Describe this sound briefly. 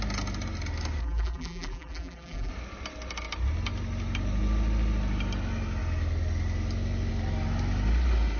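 Off-road vehicle's engine revving up and down in about five repeated swells as it works to climb a slick, muddy slope.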